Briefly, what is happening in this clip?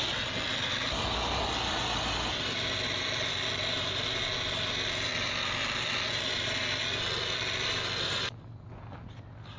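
Spray foam hissing steadily out of a hose-fed applicator gun as it fills the gap around a pipe.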